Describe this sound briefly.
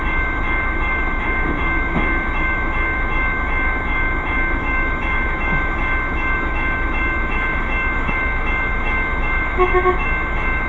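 Railroad crossing bell ringing steadily with the crossing signals activated, over a diesel truck engine idling.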